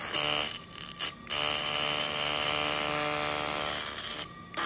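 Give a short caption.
Pulsed laser cleaning head firing on a metal plate: a loud, steady buzz of stacked tones as the beam works over the surface.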